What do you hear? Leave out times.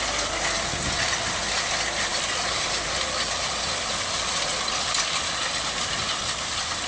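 IMT 577 tractor's diesel engine running steadily while it drives a rotary hay tedder turning cut hay.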